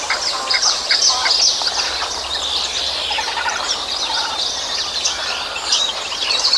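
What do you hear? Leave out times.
Many birds chirping and trilling at once, a dense mixed chorus of short high notes over lower calls.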